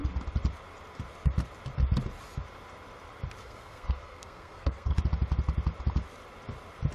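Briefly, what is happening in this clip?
Computer keyboard typing: quick runs of keystrokes with short pauses between.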